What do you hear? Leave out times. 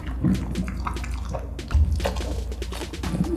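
French bulldog chewing raw vegetable close to the microphone: wet, open-mouthed chewing with a few sharp crunches at irregular intervals.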